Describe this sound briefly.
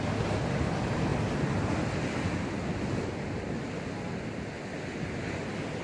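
Waves of a slightly rough sea surging and washing back on a rocky shore.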